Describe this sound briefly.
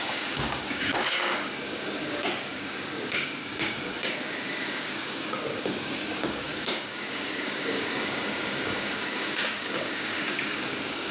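Rye flour pouring from a paper bag into a glass bowl.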